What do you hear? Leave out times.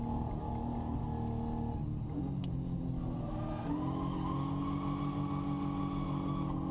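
A car's engine heard from inside the cabin, driven hard: the revs climb, drop back and climb again over and over as the car is drifted through the corners.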